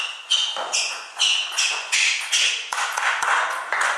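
Table tennis ball hits: a sharp, ringing click about every 0.4 seconds, two to three a second, with a couple of dull thuds a little past the middle.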